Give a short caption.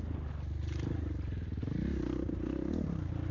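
Kawasaki KX four-stroke motocross bike racing over rough singletrack, engine revving up and down without a break as the rider works the throttle through the gears. Wind rushes on the helmet microphone and the chassis rattles and knocks over the ruts.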